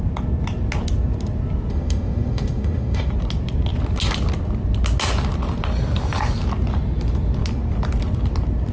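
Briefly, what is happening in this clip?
Boiled seafood shell being cracked and peeled by hand with long fingernails: scattered small clicks and crackles.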